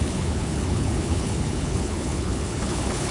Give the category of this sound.
Soundscapes > Nature